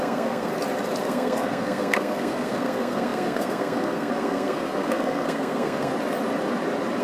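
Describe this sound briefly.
A steady, even background noise with a person faintly chewing a large mouthful of bacon cheeseburger, and a few soft clicks.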